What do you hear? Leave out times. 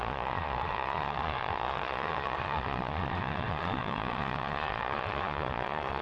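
Class 37 diesel locomotives' English Electric V12 engines working a test train, a steady drone.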